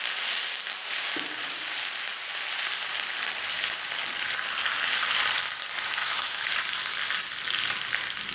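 Fresh curry leaves and dried red chillies sizzling in hot oil in a small steel pan during a tempering (tadka): a steady hiss with scattered sharp crackles.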